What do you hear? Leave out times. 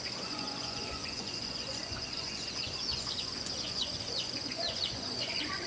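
Outdoor ambience of insects trilling steadily at a high pitch, with many short, falling bird chirps throughout.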